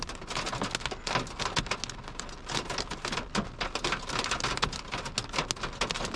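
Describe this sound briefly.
Rain pelting a car's windscreen and body, heard from inside the car as a dense patter of drop ticks.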